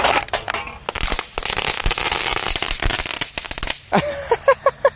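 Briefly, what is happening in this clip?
Crackling-ball fireworks going off.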